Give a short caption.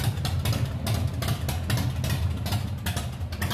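Harley-Davidson V-twin motorcycle engine idling steadily, with a rapid, even run of exhaust pulses.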